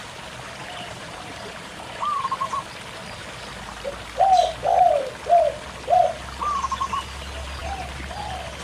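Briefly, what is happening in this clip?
Zebra doves and spotted doves cooing back and forth.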